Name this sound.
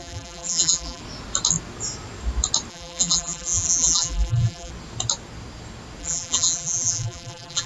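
computer mouse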